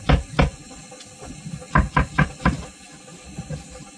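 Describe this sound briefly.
Chef's knife slicing mushrooms on a wooden chopping board: sharp knocks of the blade on the wood in quick runs of several strokes, with short pauses between the runs.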